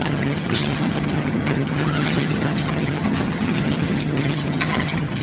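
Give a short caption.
Steady din of a crowd brawl: many men shouting over scuffling and repeated thuds.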